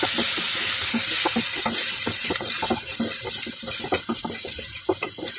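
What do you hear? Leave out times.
Chopped onions sizzling in oil in a coated kadhai, sautéed until golden brown, while a wooden spatula scrapes and pushes them around the pan in quick repeated strokes.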